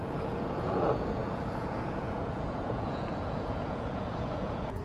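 Steady low hum of distant city traffic heard from high up, with light wind on the microphone.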